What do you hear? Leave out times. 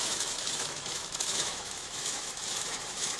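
Heavy rain falling on a car's roof and windshield, heard from inside the cabin as a dense, steady hiss.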